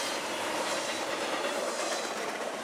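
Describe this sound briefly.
Double-stack container well cars of a freight train rolling past at speed. A steady rolling roar is broken by regular clickety-clack as the wheels pass over rail joints.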